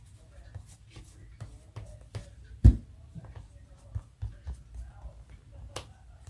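Scattered light clicks and taps of paper, scissors and pens being handled on a craft table, with one louder thump about two and a half seconds in.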